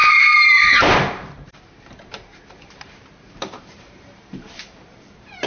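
A high scream held for about a second, cut off as a door slams shut, followed by a few faint clicks.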